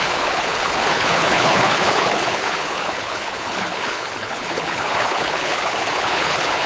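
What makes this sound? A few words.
boat wake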